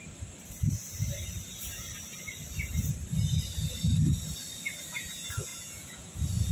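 Outdoor ambience: a steady high insect drone with a few short bird chirps, over uneven low rumbling that comes and goes.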